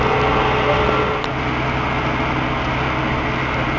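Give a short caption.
Steady rumble of Berlin S-Bahn station traffic.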